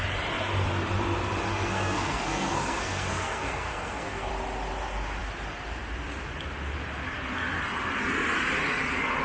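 Steady city street traffic: cars passing with a low engine rumble and tyre noise.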